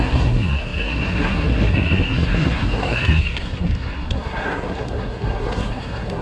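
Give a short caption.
Propain Tyee mountain bike riding down a dirt singletrack: tyres rolling over dirt, stones and leaves, with knocks and rattles from the bike, and wind buffeting the microphone.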